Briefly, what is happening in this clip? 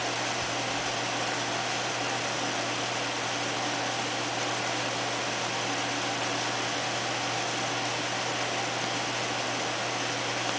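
Steady background hiss with a constant low hum and no distinct events: the room tone or recording noise floor.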